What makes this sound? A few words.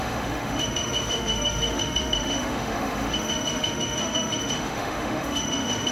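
laser machine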